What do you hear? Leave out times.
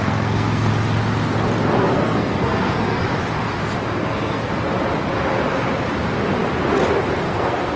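Boeing 747-8 airliner on final approach, its four GEnx-2B turbofans making a steady rushing jet noise.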